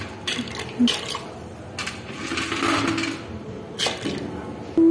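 Pieces of dough dropped by hand into dal in an aluminium pressure cooker, giving a series of short clinks against the metal pot and small splashes, about one a second.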